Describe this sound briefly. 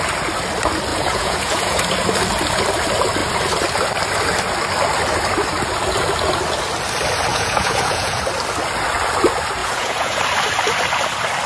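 Shallow stream running over rocks, a steady rushing and burbling of water.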